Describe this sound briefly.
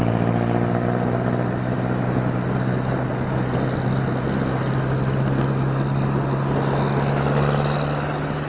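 Suzuki Smash underbone motorcycle's single-cylinder four-stroke engine running on the move, under steady wind and road noise.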